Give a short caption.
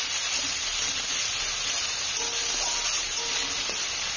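Spice paste of onion, garlic, tomato and chilli sizzling in hot oil in a kadai, stirred with a metal spatula: the masala being fried down (kashano) until the oil separates.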